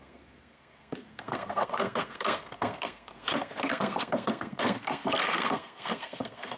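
Thin clear plastic toy box being handled and opened: faint, irregular crinkling and clicking of the plastic, starting about a second in.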